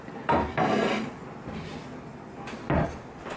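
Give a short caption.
Ceramic dishes clinking and knocking against each other as they are handled on a table.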